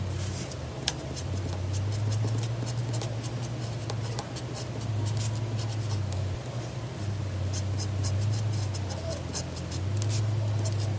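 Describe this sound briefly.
Pen writing by hand on a paper card: faint scratching of the nib across the paper, with a few small ticks and a steady low hum beneath.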